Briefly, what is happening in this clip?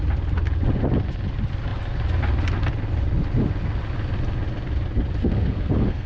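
Small yacht motoring through choppy sea: the engine's steady low drone.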